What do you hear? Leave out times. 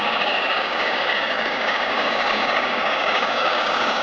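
Double-headed steam locomotives, Reading 2102 and Blue Mountain 425, working toward the listener. They are heard as a loud, steady rushing noise with no separate exhaust beats.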